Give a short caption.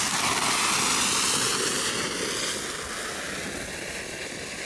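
A lit firework burning with a loud, steady hiss that fades slowly and stops abruptly.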